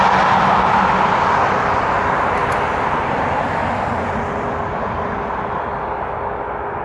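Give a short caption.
Jet airliner passing close by.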